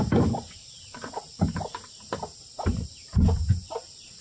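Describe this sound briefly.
Chickens clucking, mixed with many irregular short knocks and taps, a few of them much louder.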